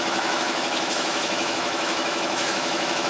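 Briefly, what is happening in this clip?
Concrete mixer's engine running steadily at a constant pitch.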